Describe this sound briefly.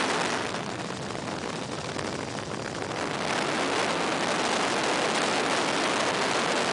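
Helicopter in flight, heard from inside the cabin: a loud, steady rushing noise.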